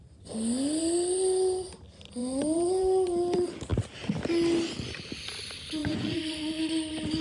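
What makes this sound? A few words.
humming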